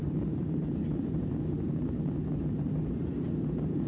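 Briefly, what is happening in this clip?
Boeing 737-500's CFM56-3 turbofan engines at takeoff thrust, heard from inside the cabin over the wing during the takeoff roll: a loud, steady roar with a constant low hum.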